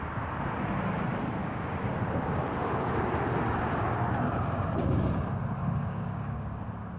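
Road traffic passing close by. Cars and a pickup truck towing a tandem-axle enclosed trailer drive past, with tyre and engine noise swelling about halfway through and fading near the end.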